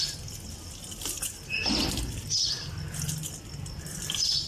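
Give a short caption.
Water flicked by hand onto bare soil, dripping and pattering in small splashes, while small birds chirp repeatedly.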